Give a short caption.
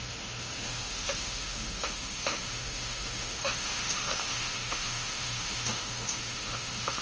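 Instant noodles, beef and vegetables sizzling steadily in a hot wok while being stirred and tossed with chopsticks, which click and scrape against the pan many times.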